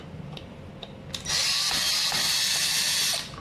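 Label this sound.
cordless drill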